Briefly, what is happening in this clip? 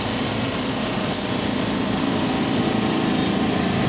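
Busy street-food stall background: a steady wash of traffic engines and distant chatter.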